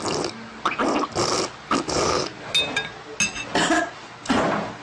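A person eating noisily with his face down at the bowl: a quick series of loud, exaggerated slurping and gobbling noises with animal-like grunts, stopping near the end.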